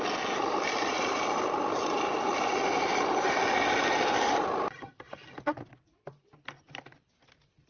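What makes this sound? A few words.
band saw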